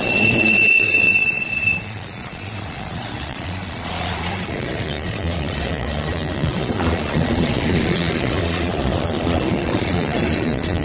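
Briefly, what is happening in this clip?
Freight cars of a long train rolling past close by, a steady rumble of wheels on rail.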